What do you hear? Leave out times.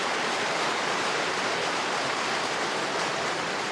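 Arena crowd applauding.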